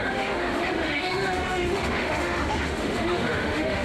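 Several people talking at once, overlapping chatter with no single voice standing out.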